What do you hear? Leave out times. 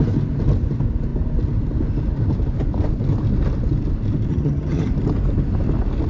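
Alpine mountain coaster cart running fast down its tubular steel track with the brake left off: a continuous loud rumble and rattle of the wheels on the rails.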